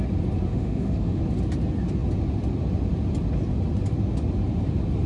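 Steady low rumble of jet airliner cabin noise during the descent: engine and airflow noise heard from inside the passenger cabin.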